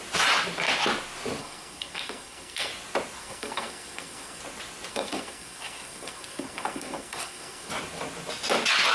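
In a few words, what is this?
power tool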